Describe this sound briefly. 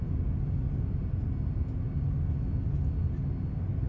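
Boeing 787-9 cabin noise in flight: a steady, deep rumble of airflow and engines heard from inside the cabin.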